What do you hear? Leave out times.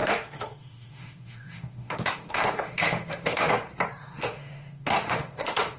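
Adjustable wrench clicking and knocking against a faucet cartridge nut as it is tightened down in short turns, the jaws lifted off and reset each time. The sound is bunches of sharp metallic clicks, a few at a time, with short pauses between the bunches.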